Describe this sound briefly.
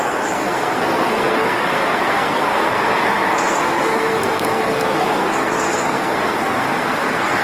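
Steady outdoor airport background noise.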